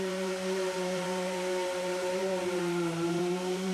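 A motor droning steadily with a low hum, its pitch sagging slightly about three seconds in.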